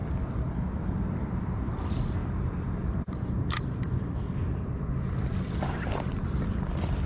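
Steady low rumble and hum from the riverside surroundings, with one sharp click about three and a half seconds in as the spinning reel's bail is snapped shut after a cast.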